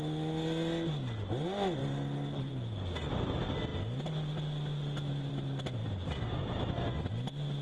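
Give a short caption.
Legends race car's motorcycle-derived engine at racing speed, heard from inside the cockpit. The revs keep climbing and falling through shifts and corners.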